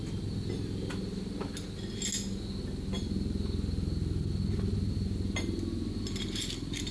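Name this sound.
anchor bolts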